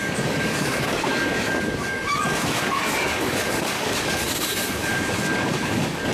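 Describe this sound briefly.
Freight train of tank cars and covered hopper cars rolling past at close range, its wheels clattering on the rails, with a thin steady high-pitched whine running through.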